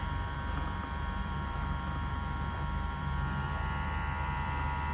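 FOREO LUNA Mini silicone facial cleansing brush vibrating on its lower intensity setting. It gives a steady, fairly quiet buzzing hum made of several fixed tones.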